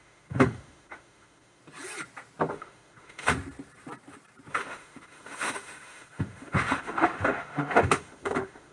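Handling sounds on a table as trading-card boxes are moved: a sharp knock about half a second in, another about three and a half seconds in, a busy patch of clatter in the second half, and a last knock shortly before the end.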